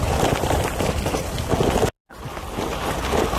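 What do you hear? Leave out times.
Gravel bike tyres rolling over a rough track, a steady crackly crunch with a low rumble underneath.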